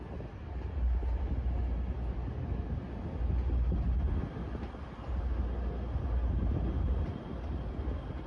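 Siemens Class 185 diesel-hydraulic multiple unit passing close as it pulls out, its underfloor diesel engines giving a heavy low rumble that swells and eases, with the wheels clacking over the rail joints and points.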